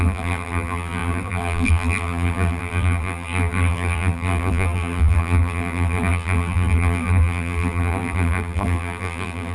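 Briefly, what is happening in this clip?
Water rushing and splashing along the hull of an Optimist sailing dinghy under way, with wind buffeting the boat-mounted microphone in a low rumble.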